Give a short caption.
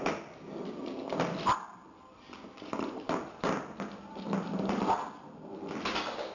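Bichon frisé playing with a plastic bottle on a parquet floor: irregular bursts of crinkling and clattering as the bottle is pushed and knocked about.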